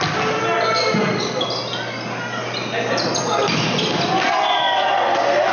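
An indoor volleyball game in a gym that echoes: players' voices and calls overlap with a series of sharp ball hits and thuds on the hardwood court.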